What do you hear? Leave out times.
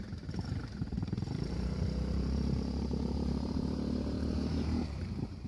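Small engine of a two-wheel-drive off-road motorcycle being started, catching and settling into a steady idle.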